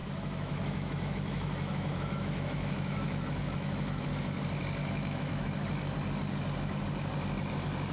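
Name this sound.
bus engine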